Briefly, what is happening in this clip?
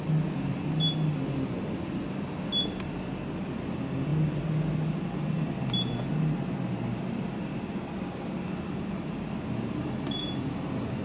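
Coordinate measuring machine at work on an aluminium scooter deck: a steady hum with a low motor drone that swells while the probe head travels. Four short high beeps at irregular intervals, as the touch probe triggers on contact with the part.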